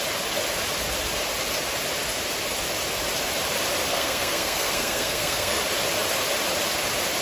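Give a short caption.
Heavy rain of a thunderstorm falling steadily, a constant hiss.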